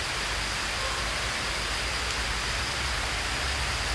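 Steady outdoor forest ambience: an even background hiss with a thin, steady high-pitched tone held over it.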